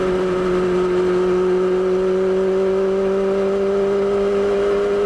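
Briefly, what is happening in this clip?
BMW S1000XR's inline-four engine running under way.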